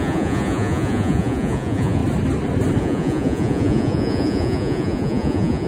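Freightliner Class 66 diesel locomotive passing at speed, followed by the loud, steady rumble of its container wagons' wheels running over the rails.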